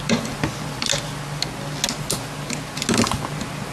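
A few sharp, scattered clicks of a loom hook tapping and catching on the clear plastic pins of a rubber-band loom as bands are hooked over them, roughly one a second.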